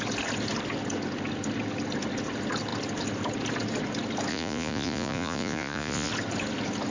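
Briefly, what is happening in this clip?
Outboard motor running at a steady speed, pushing a small aluminium boat, with water splashing and lapping against the hull.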